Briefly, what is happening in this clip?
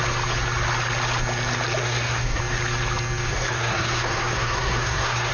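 Stream of water from a small DIY water pump's outlet tube splashing steadily onto brick and ground, over a steady low hum from the pump's small motor.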